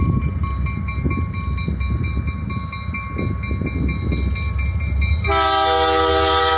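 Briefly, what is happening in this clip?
Diesel locomotive's multi-chime air horn sounding for a grade crossing as the engine approaches.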